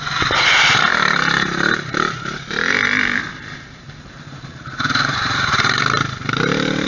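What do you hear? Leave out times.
Enduro dirt-bike engines revving and passing close by, one bike after another. Each pass rises to a peak and falls away, with several passes in all.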